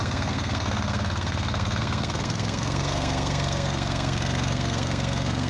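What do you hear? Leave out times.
Engine of a mini 4x4 stand-on loader running steadily under load as it pushes manure with its bucket, its pitch shifting a little as the machine works.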